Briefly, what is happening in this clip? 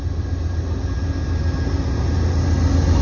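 Amtrak passenger train passing at speed.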